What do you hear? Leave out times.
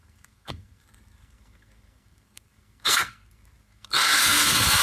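Power drill with a hole saw cutting a light hole through a truck's air dam.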